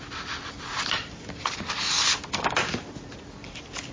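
Hardcover picture book being opened by hand and its pages turned. There is a sharp tap about a second in, then soft paper rustles and small clicks.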